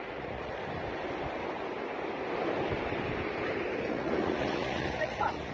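Small waves washing onto the sand, with wind rushing on the microphone. A couple of brief high-pitched sounds come near the end.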